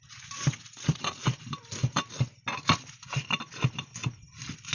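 Stone pestle knocking and grinding in a stone mortar (cobek) as green chilies, shallots and carrot are crushed for spice paste, in uneven strokes about two or three times a second.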